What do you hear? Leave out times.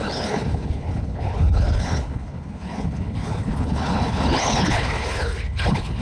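Traxxas E-Revo 2.0 RC truck's electric motor whining up and down in pitch as it speeds up and slows down, several times. A few sharp knocks stand out.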